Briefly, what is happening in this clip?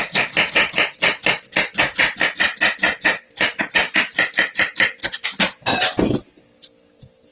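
Kitchen knife slicing bitter gourd thinly on a plastic cutting board.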